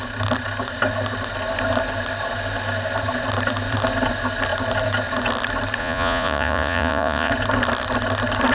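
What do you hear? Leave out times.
Four-wheel-drive vehicle's engine running steadily while driving over a rough gravel track, with frequent rattles and knocks from the rough ground throughout.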